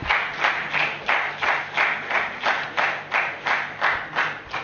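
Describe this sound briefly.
Audience applause in a hall.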